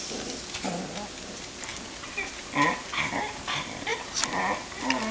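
Shetland sheepdog puppies growling and whining, a run of short, bending calls that crowd together through the second half.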